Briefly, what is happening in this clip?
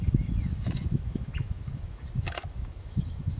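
Small birds chirping in short, high calls.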